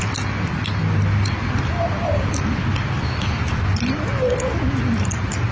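Stray cats eating raw chicken pieces: faint, scattered clicks of chewing and tearing, with a few short faint meows.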